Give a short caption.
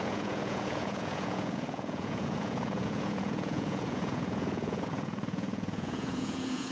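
Twin-turbine UH-1Y Venom helicopter running with its four-blade rotor turning, a steady thrumming hum.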